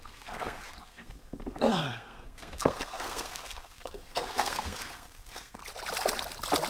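A hooked speckled trout thrashing and splashing at the surface beside a kayak as it is reeled in, a run of sharp water splashes from about two and a half seconds in. A short voice exclamation about one and a half seconds in.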